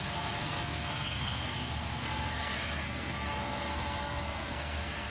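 Diesel engine of a freight train locomotive running with a steady low rumble and a hiss of noise over it as the train approaches.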